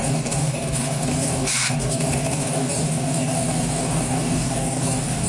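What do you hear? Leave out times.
Supercharged V8 of a 1955 Chevrolet Bel Air Nomad hot rod running at low speed as the car rolls past and away.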